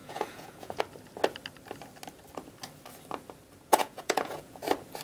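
Hard plastic toy parts of a Hasbro Black Series Rey's speeder clicking and tapping as a small moulded engine piece is pushed and worked against the hull, with a sharper click about four seconds in. The pegs aren't seating, which he takes to be because the part is warped.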